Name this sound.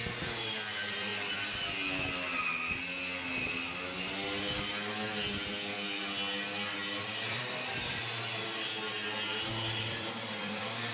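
circular saw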